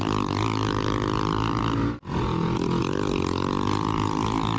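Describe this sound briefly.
A Honda CRF110's small single-cylinder four-stroke engine running hard, its revs repeatedly rising and falling as the rider accelerates and backs off around the dirt track.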